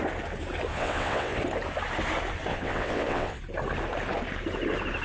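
Footsteps and rustling through grass and leafy undergrowth: a run of short, uneven crackles and brushes of stems and leaves over a steady background hiss.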